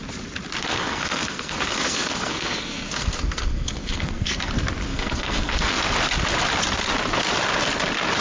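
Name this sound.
plastic tarp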